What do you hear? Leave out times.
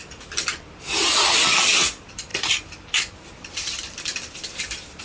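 Snap-off utility knife trimming the edge of an adhesive gumming sheet laid over a board, in long scraping strokes, among clicks and knocks as the knife and boards are handled.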